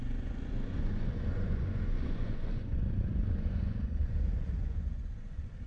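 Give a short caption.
An AJP PR7's single-cylinder engine running at road speed, heard from the bike itself under a heavy, steady low rumble of wind and road noise.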